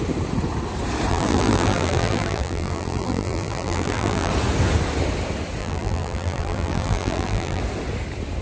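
Small bay waves washing up and breaking in foam on a sandy shore, the wash swelling and easing as each wave comes in. Wind buffets the microphone with a low rumble.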